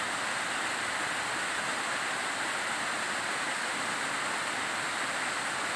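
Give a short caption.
Water falling from a rock cliff and splashing onto stone: a steady, even rushing.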